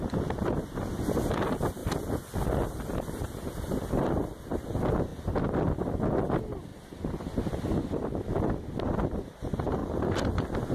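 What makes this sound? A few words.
wind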